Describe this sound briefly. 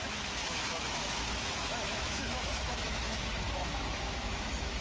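Road traffic on a rain-soaked street: a steady hiss of tyres on wet tarmac and rain.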